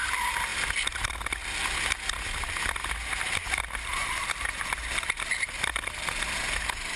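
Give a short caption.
Racing kart engine at speed through a lap, its note rising and falling as the driver accelerates and lifts for the corners, heard from a helmet-mounted camera with heavy wind rumble on the microphone.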